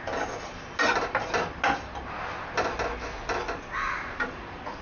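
Wooden spatula stirring whole grapes in a nonstick kadai, knocking and scraping against the pan. Two sharp knocks about a second and nearly two seconds in, then lighter taps and scrapes.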